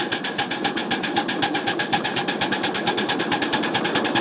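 Miniature 7½-inch-gauge live steam locomotive running under steam, its exhaust chuffing in rapid, even beats.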